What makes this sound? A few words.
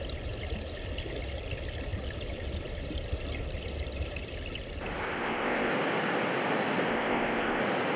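stream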